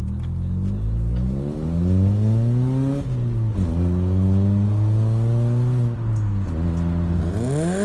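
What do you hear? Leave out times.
Vauxhall Astra H 1.6 engine heard through a Sportex cat-back exhaust, its revs climbing and falling back again and again as the car is driven.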